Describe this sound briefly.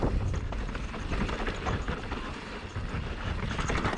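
Wind buffeting an action camera's microphone as a mountain bike descends a dusty dirt singletrack, with tyre rumble and the bike rattling over bumps and rocks.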